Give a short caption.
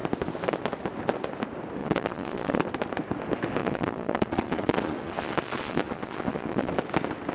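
Many fireworks and firecrackers going off across a city at once: a dense, unbroken crackle of pops and bangs, with sharper cracks standing out now and then.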